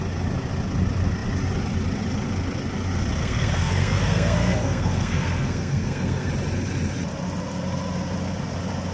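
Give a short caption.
Diesel engines running steadily.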